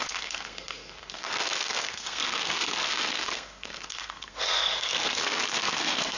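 Clear plastic bags of mini enamel pins crinkling as they are handled and shifted in bundles, in irregular bursts with short pauses.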